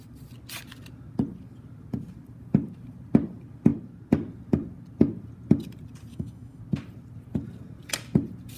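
Glue stick rubbed in quick strokes over paper on a tabletop, each stroke landing as a soft knock, about two a second. A brief rustle of the paper comes at the start and again near the end.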